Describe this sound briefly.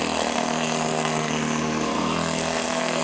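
GP123 engine of a large RC aerobatic plane running hard in flight, its pitch swinging up and down again and again as the throttle changes and the plane passes and hovers.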